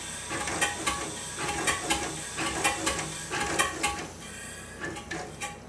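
Stanley SV two-cylinder steam car engine running on compressed air: a rhythmic beat of air exhaust puffs and metallic knocks that slows and dies away about four and a half to five and a half seconds in. A scraping noise runs with it, which the owner doesn't like.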